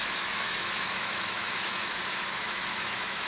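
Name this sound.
dump truck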